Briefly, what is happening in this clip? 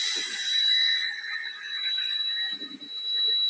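Cordless drill driving a paddle mixer in a plastic bucket, stirring a batch of epoxy resin. The motor runs with a steady high whine.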